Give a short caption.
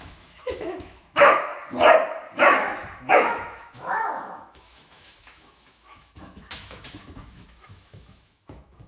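Dog barking at a broom being swept across the floor.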